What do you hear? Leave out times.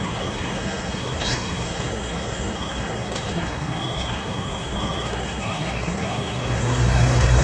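Fire trucks' diesel engines running steadily under a continuous rushing noise. A thin, high-pitched whine breaks off and dips in pitch again and again.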